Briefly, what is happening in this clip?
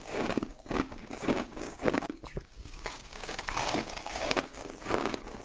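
Close-up crunching of ice being bitten and chewed: a dense run of sharp, crackling crunches, one bite after another.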